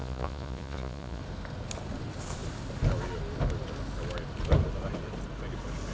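Low, steady outdoor rumble with faint voices in the background and three short thumps about halfway through.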